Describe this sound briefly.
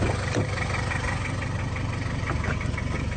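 Toyota Hilux turbo diesel engine idling steadily, with a few scattered clicks and knocks.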